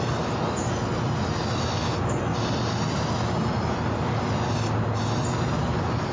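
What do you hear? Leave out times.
Aerosol can of Duplicolor black trim and bumper paint hissing as it is sprayed onto plastic fender liners in passes, breaking off briefly about a dozen times between strokes.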